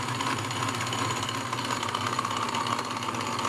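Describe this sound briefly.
1920s Wade bench lathe running belt-driven from its electric motor, the carriage tool cutting a turning piece of maple: a steady mechanical whirring that holds even throughout.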